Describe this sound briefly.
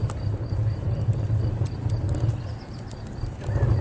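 Wood campfire crackling.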